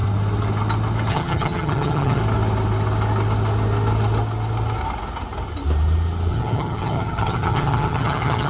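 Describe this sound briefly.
Diesel engines of a crawler bulldozer and an excavator working earth.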